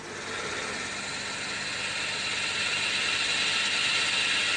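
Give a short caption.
Milling machine spindle running with a drill in the chuck.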